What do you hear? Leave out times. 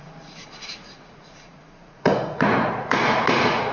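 Small nails being struck into a pine board.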